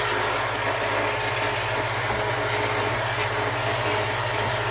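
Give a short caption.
Electric egg washer running: wash water churning and bubbling around a wire basket of eggs over a steady motor hum.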